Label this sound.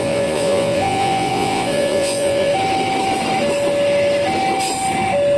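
level crossing alarm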